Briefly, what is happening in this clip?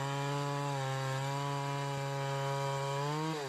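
Old Stihl 070 two-stroke chainsaw running at high revs under load, ripping lengthwise through a hardwood log to slice off lumber. The engine note dips briefly a few times in the cut.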